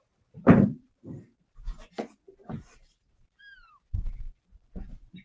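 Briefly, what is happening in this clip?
Young kittens mewing.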